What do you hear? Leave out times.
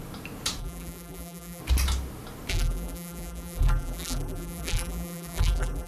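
Computer keyboard typing in irregular short runs of keystrokes with pauses between them, each run carrying a dull thud as the keys bottom out.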